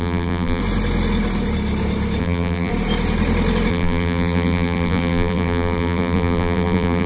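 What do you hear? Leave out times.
Mini bulldozer's diesel engine running steadily while it works, its low rumble easing off and coming back a couple of times.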